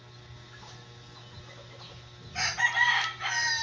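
A rooster crowing once, starting about two and a half seconds in, in two loud strained parts, the last note falling away at the end.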